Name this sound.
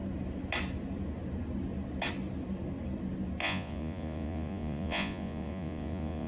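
metronome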